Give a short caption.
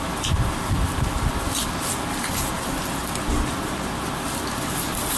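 A person eating roasted chicken with her fingers: quiet chewing and wet mouth sounds, with a few short, sharp smacking clicks.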